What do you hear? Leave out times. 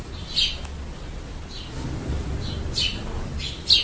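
Birds chirping in the background, many short high chirps at irregular intervals.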